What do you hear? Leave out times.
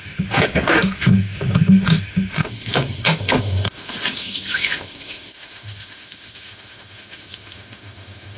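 Hands pressing, poking and stretching slime.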